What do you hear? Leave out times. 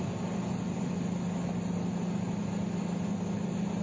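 Drilling rig machinery running steadily during a pull-out of drill pipe: a constant low hum over a dense mechanical rumble, with a couple of faint knocks.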